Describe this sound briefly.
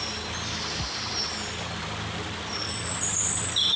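Wild songbirds singing.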